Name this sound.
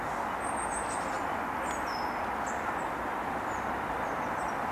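bird calls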